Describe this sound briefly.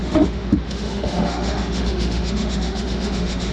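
Fiberglass laminating roller being worked over resin-wet glass cloth to roll out a trapped air bubble: a few knocks.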